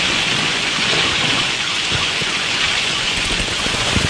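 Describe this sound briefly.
Paint droplets pattering down like light rain.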